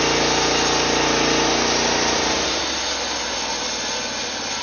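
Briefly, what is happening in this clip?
Norwood LumberPro HD36 portable bandsaw mill at work: the engine drones steadily while the band blade hisses through the log.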